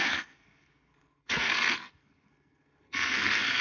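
Compressed-air hopper gun spraying cement mortar onto a wire-meshed foam panel wall: a loud rushing hiss of air and mortar that stops about half a second in, a short burst near the middle, and another spray starting about three seconds in.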